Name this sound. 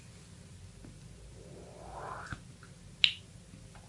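vape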